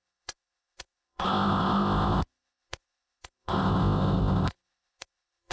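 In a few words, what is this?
drone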